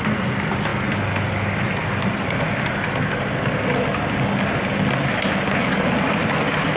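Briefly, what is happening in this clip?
Model railway train running along the layout track, a Bachmann model of diesel No. 10000 hauling Pullman coaches: the wheels rattle and click along the rails over a low steady hum.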